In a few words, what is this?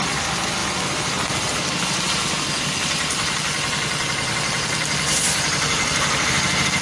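rain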